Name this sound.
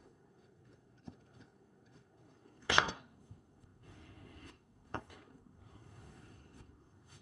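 power tool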